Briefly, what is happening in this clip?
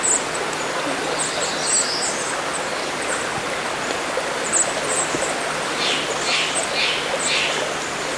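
Wet forest ambience.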